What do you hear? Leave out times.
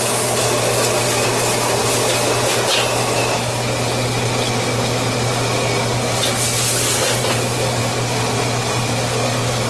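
Sunfish pieces stir-fried in a wok over a gas wok stove: a steady, loud hum and hiss of the burner and frying.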